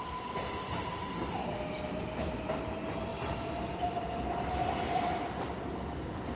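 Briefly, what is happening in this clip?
An R142A New York City subway train moving along the station platform.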